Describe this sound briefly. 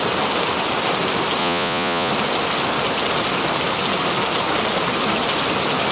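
Steady rain falling: an even hiss with the patter of many small drops, unchanging throughout.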